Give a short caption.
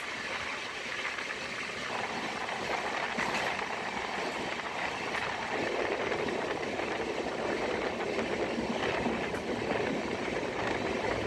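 Passenger train running on the rails: steady wheel and rail noise with scattered clicks over the rail joints.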